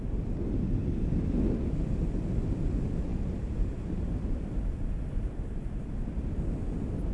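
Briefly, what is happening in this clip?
Wind rushing over the camera microphone during a paraglider flight, a steady low rumble.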